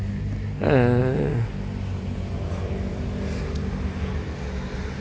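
A short drawn-out voiced sound, like a hum or sigh rising then falling in pitch, about a second in, over a steady low rumble.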